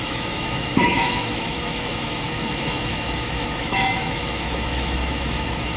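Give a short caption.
A spray dryer running: a steady machine drone with thin, constant whining tones.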